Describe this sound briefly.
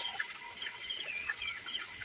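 Freshly caught fish thrashing in a full cast net, making small irregular splashes and flaps. A steady high insect chorus and a few bird chirps run behind.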